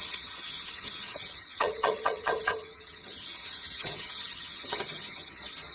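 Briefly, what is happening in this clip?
Corned beef and onions sizzling in a cast-iron skillet, stirred and scraped with a wooden spatula.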